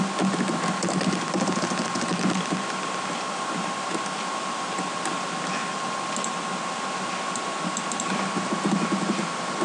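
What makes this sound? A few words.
keyboard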